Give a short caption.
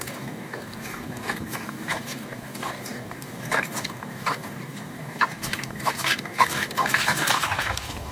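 Coolant trickling through a funnel into a truck's cooling system as it is refilled, with scattered small clicks and knocks.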